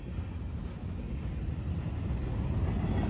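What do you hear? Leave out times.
Cars of a manifest freight train rolling past close by: steel wheels running on the rails in a steady noise that grows louder and softer as the cars go by.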